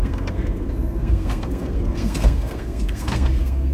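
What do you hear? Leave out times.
Jeep driving slowly over a rough dirt trail, heard from inside the cab: a steady low engine rumble with occasional knocks and jolts from the ruts.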